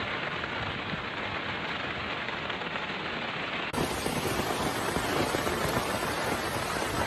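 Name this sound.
floodwater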